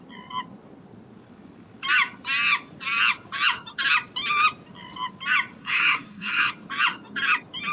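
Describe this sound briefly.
Chimpanzee calls.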